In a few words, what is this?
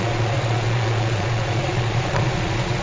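machine hum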